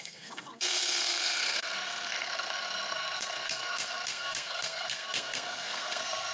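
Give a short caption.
Wooden block hammered against a hardwood table frame to drive tenons home into their mortises.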